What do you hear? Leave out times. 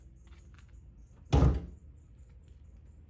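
Chevrolet Trax's driver door being opened.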